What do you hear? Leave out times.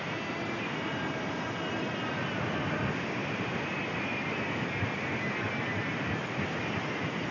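Massed DJ sound-system speakers blasting at full volume over a crowd, heard as a steady, dense roar with no clear beat, with faint wavering high tones running through it.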